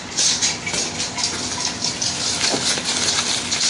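Soft rustling and crinkling of small plastic bags being handled, with a couple of sharper crackles about half a second in and near the end.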